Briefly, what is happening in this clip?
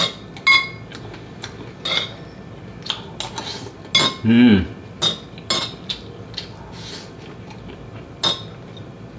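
Cutlery clinking against a plate or bowl while fried rice is eaten: a string of separate sharp clinks with a short ring, irregularly spaced.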